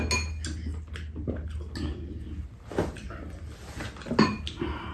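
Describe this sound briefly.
Spoons and chopsticks clinking and scraping against ceramic rice bowls and a frying pan during a meal, in many short, irregular clicks, with eating noises in between.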